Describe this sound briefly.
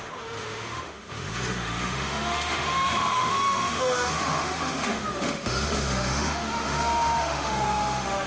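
Kubota M8540 tractor's four-cylinder diesel engine running under load while pushing soil with its front blade.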